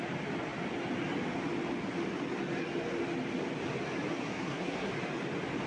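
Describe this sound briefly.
Vande Bharat Express electric train set standing at the platform, its on-board equipment giving off a steady hum with a constant mid-pitched tone, over a background of voices.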